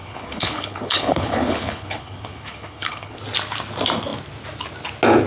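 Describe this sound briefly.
Two people chewing chicken curry and rice, with many short, irregular mouth clicks and smacks.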